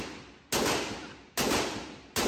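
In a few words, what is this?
gunshot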